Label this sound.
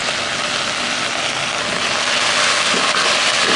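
wok frying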